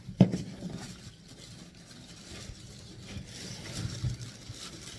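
Packing material in a cardboard box rustling and scraping as the contents are worked loose and pulled out, with one sharp knock about half a second in and a few dull bumps near the end.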